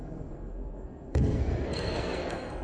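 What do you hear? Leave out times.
Table tennis ball being struck back and forth in a rally.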